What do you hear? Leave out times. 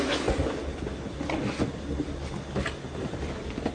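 Cardboard box being handled and opened: rustling and scraping with several light knocks.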